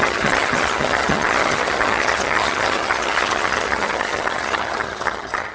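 Congregation applauding: many hands clapping together, fading out near the end.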